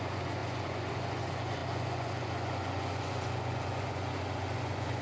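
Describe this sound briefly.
Diesel engines of International Harvester 4366 and 4166 four-wheel-drive tractors running steadily under load as they pull chisel plows through the soil.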